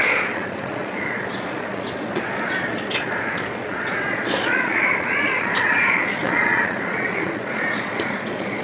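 Crows cawing again and again, with the wet clicks and smacks of a man chewing a mouthful of rice and fish curry eaten by hand.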